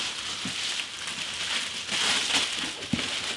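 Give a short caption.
Clear plastic wrap crinkling and rustling as it is pulled off a large cardboard box, with many sharp little crackles.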